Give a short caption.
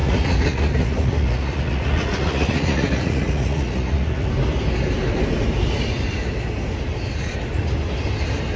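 Double-stack intermodal freight cars rolling past: a loud, steady rumble of steel wheels on rail, with a repeating clickety-clack of the wheels.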